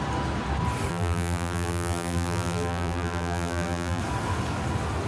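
City street traffic noise: a steady rumble of vehicles running by on the road, with the hiss of a passing vehicle swelling about half a second in and fading out a couple of seconds later.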